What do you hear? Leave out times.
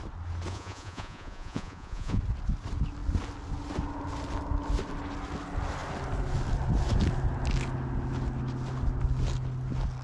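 Footsteps crunching through dry grass and dirt while walking up a slope, irregular and close to the microphone.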